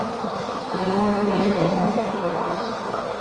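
A man's voice speaking in a reverberant hall, steady and continuous.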